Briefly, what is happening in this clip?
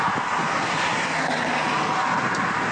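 A car driving along a road.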